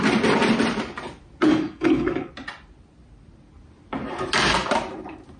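Handling noises as a small plastic pot of cream is picked up and handled: rustling and clicking in bursts, broken by about a second and a half of silence in the middle.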